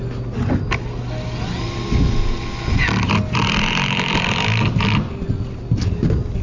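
An engine running steadily with a low hum, scattered knocks, and a louder, rougher stretch of about two seconds in the middle.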